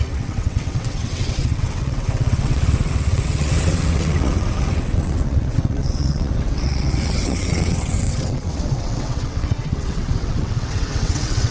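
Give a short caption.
Steady rumble of a moving vehicle in road traffic, with wind on the microphone and motorcycles and trucks close by.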